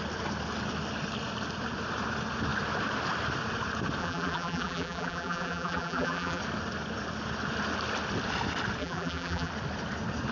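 Motorboat running at low throttle with a steady low engine hum, under an even rushing hiss of water and wind.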